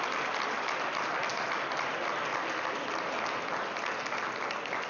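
Audience applauding steadily, a dense patter of clapping that eases slightly near the end.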